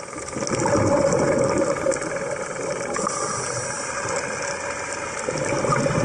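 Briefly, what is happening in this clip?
Scuba diver breathing through a regulator underwater.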